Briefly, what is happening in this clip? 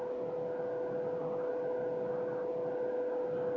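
A steady hum holding one pitch, with fainter higher tones and a light hiss under it.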